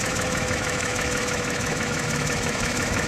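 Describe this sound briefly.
1968 Caterpillar 12F motor grader's diesel engine running as the machine moves.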